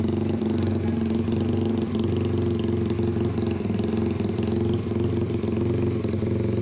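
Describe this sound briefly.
Drag-built underbone motorcycle engine running steadily through its aftermarket exhaust, loud and even in pitch without being revved.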